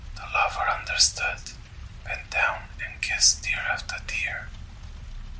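Whispered speech in two phrases, over a steady low background rumble of fire-crackling ambience.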